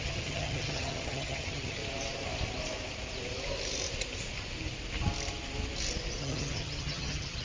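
Outdoor woodland ambience: a steady high insect drone with scattered faint bird chirps over a low rumble.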